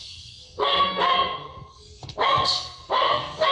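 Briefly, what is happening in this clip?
A dog barking repeatedly in the background.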